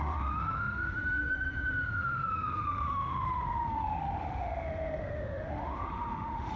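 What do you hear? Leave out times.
Fire engine siren wailing. It rises quickly and falls slowly in pitch.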